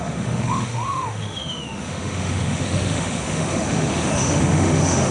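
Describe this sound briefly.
MAN 6x6 Dakar rally truck's engine running steadily as it drives past. After a cut, the truck approaches at speed on a dirt road.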